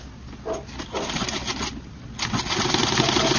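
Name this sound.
sewing machine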